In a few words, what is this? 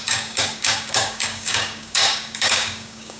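lock pick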